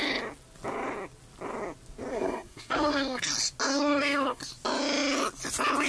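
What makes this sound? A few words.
puppy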